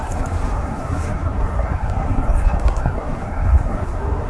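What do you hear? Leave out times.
Bubba Blade electric fillet knife running, its motor driving the reciprocating blades as they saw along the backbone of a crappie.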